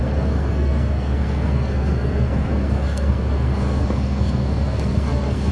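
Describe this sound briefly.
Caterpillar C13 ACERT diesel engine of a NABI 40-SFW transit bus idling steadily, a constant low hum. A few short clicks sound over it.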